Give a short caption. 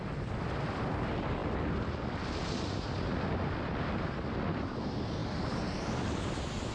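Wind rushing over a pole-mounted action camera while skiing downhill, with skis scraping and hissing on packed snow and recurring brief louder swishes as the skis turn.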